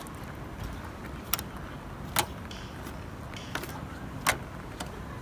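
Pileated woodpecker tapping its bill against a Tesla Model 3: about six single, sharp taps at uneven spacing, two of them louder than the rest.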